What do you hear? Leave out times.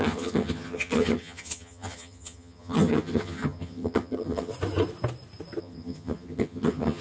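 Irregular clicking, tapping and scraping of hard plastic as a small screwdriver pries apart the housing of a plastic LED ceiling light, with handling knocks.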